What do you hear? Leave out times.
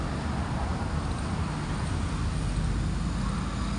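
Low motor-vehicle engine rumble over steady outdoor background noise, the engine note slowly rising and falling.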